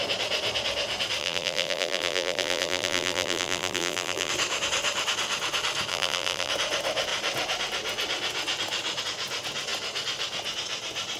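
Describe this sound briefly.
HO scale model train running on its track, a steady high whirring from its electric motor and wheels.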